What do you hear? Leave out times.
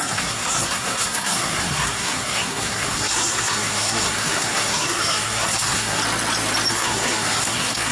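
Heavy diesel truck engine running steadily.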